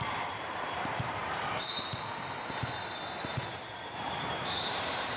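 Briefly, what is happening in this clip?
A ball bouncing on an indoor court: a few scattered thuds over a steady background din.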